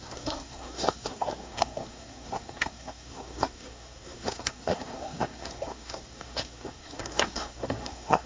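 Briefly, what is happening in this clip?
Close-miked chewing of a mouthful of stir-fried squid and raw cabbage wrap: irregular small crunches and wet mouth clicks, the squid chewy and firm.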